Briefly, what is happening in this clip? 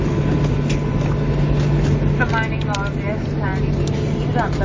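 Cabin noise of a jet airliner rolling along the runway just after landing: a steady rumble of wheels and engines with a low hum, broken by scattered clicks and rattles from the cabin.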